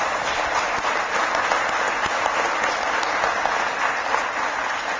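Audience applauding steadily: a dense, even clapping of many hands.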